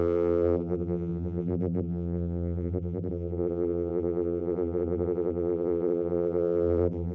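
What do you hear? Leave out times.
Triumph Thruxton RS 1200 cc parallel-twin through a Weslake aftermarket exhaust, heard from the rider's seat: the revs climb and fall through several gear changes.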